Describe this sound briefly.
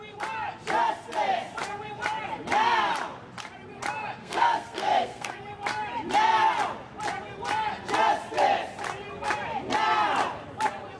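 Crowd of protesters shouting and chanting in unison at a rally, the massed voices rising and falling in repeated loud pulses.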